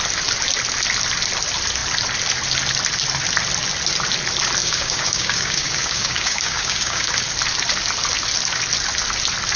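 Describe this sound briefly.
Light rain falling steadily, heard from inside an apartment: a faint, even hiss dotted with many fine drop ticks.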